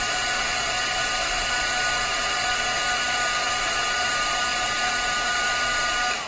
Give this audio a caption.
Sound effects > Objects / House appliances
MACHAppl-Blue Snowball Microphone Hair Dryer, Turn On, Run, Turn Off, High Nicholas Judy TDC
A hair dryer turning on, running at high and turning off.
Blue-brand, Blue-Snowball, hair-dryer, high-speed, run, turn-off, turn-on